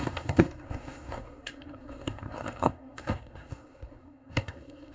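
Box cutter scraping and slicing along the packing tape of a cardboard shipping box, with hands knocking and handling the box. It comes as a busy run of scrapes and clicks over the first three seconds, then a few separate sharp clicks.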